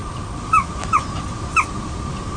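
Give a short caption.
29-day-old Shiba Inu puppies giving a string of short, high squeaks and whimpers, about a dozen, each dropping in pitch.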